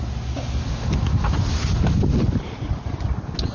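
Wind rumbling on the phone's microphone, with a few clicks and shuffling footsteps as a person climbs out of an SUV and walks along it.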